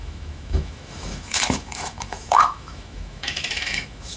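Plastic glue bottle handled and squeezed: two sharp plastic clicks, the second and louder about two and a half seconds in, then a short crackly hiss.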